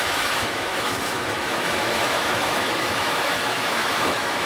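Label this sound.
fountain firework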